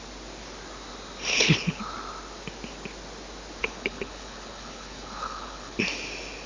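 A person's faint, slow breathing with two short sharp breath noises, one about one and a half seconds in and one near the end, and a few small clicks in between.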